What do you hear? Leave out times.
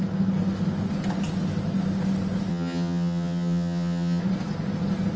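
A steady low hum throughout, with a few sharp clicks of a spatula against a frying pan as a simmering fish curry is stirred.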